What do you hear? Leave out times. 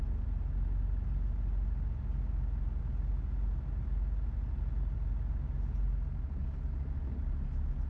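Semi-truck diesel engine running steadily, heard from inside the cab as a low drone.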